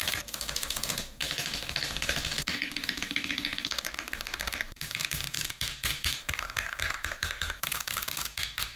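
Fast typing on mechanical keyboards in a series of short takes: first bright, crisp clicks from Gateron Blue clicky switches on a Keychron K2, then from about five seconds in lower, heavier clacks on a different compact keyboard.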